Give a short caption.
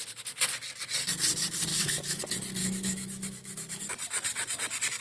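A bundle of steel wheel spokes clinking in a few short bursts.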